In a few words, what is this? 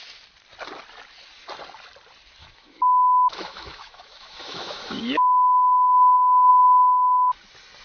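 censor bleep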